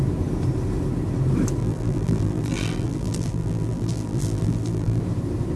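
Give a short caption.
A car being driven, heard from inside the cabin: a steady engine and road rumble.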